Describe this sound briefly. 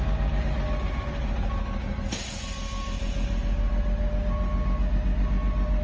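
Peterbilt front-loader garbage truck with a Maxon body running on its natural-gas engine, its backup alarm beeping steadily over the low engine rumble.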